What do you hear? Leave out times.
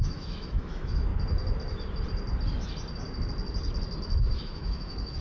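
Insects trilling in a steady, high, fast-pulsing buzz.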